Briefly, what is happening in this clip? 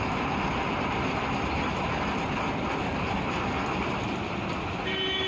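Steady engine and road noise inside the cabin of a moving MSRTC Ashok Leyland ordinary bus.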